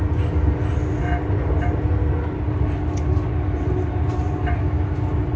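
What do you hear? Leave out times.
Passenger train running between stations, heard from inside the door vestibule.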